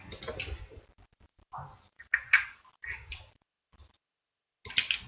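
A 30 ml plastic cosmetic jar handled and unscrewed: a few light plastic clicks and knocks, the sharpest about two and a half seconds in, then a second or so of dead silence.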